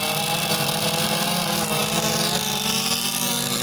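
Small two-stroke gas engines of 1/6-scale RC race boats running steadily, with a higher engine whine that dips and rises again around the middle.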